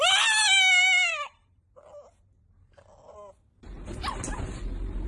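French bulldog letting out one long, high whining cry that falls in pitch at the end, followed by two short, faint whimpers. A little after halfway a steady noisy background comes in, with a couple of short knocks.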